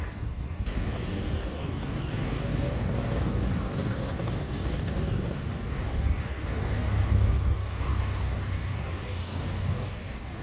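Road traffic: cars and motor scooters driving past on a city street, one passing loudest about seven seconds in. A short beep, like a horn toot, sounds near the start.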